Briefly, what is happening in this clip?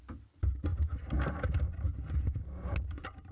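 Small fishing boat with a steady low rumble, scattered knocks and clatters on the hull and gear.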